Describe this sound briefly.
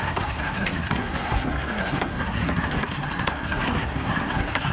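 Automated side-loader garbage truck's engine revving hard to power its hydraulic lift arm: a loud, steady mechanical din.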